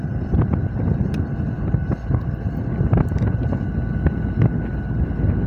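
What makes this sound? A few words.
diesel locomotive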